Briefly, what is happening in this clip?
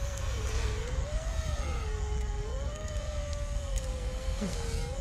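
Motors and propellers of a 5-inch FPV quadcopter, an iFlight Nazgul5 HD on 4S, whining steadily as it flies, the pitch rising and falling with throttle. A low rumble runs underneath.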